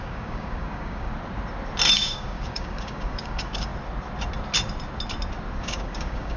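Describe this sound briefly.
Steel clutch plates and friction discs clinking as they are slid down the splines into a Chrysler 62TE transmission input drum to build up the underdrive clutch pack.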